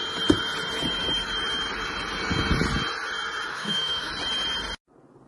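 Cordless stick vacuum running, a steady whine over a rushing hiss, with a few low knocks as the floor head is pushed over a dusty concrete floor. It stops abruptly about four and a half seconds in.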